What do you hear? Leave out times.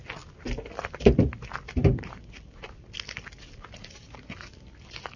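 Footsteps crunching on dry grass and dirt.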